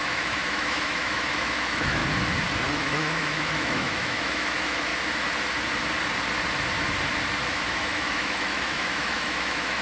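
Steady hiss and low hum of equipment and ventilation in the ROV control room, heard through the dive audio feed, with a faint indistinct murmur about one and a half seconds in.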